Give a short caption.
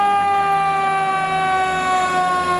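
Fire truck siren: one long, loud tone whose pitch falls slowly throughout, over the truck's diesel engine changing speed underneath.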